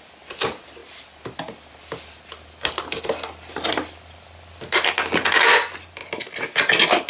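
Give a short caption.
Knife blade slitting packing tape on a cardboard box: scattered scrapes and taps.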